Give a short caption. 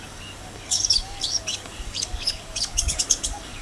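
A songbird chirping.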